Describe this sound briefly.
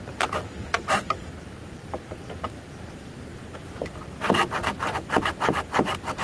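Rapid, rhythmic scraping or rubbing strokes on a hard surface, coming in bursts with short pauses between them.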